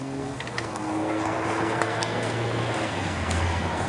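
A motor vehicle running close by: a steady engine hum with road noise that grows louder about a second in and eases slightly near the end.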